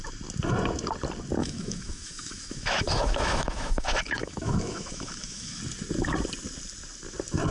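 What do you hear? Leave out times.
Heard underwater.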